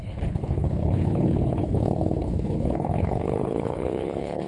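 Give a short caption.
Indian motorcycle's V-twin engine pulling away and accelerating.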